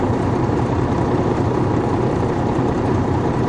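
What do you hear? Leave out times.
Detroit Diesel Series 60 diesel engine of a 2002 MCI D4000 coach, heard from on board, running steadily with an even level throughout.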